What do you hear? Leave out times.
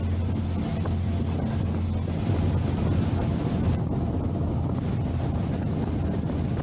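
Passenger ferry's engines running with a steady low drone, and wind buffeting the microphone.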